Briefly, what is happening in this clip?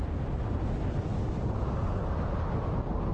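Storm-force mountain wind blasting across the camera microphone.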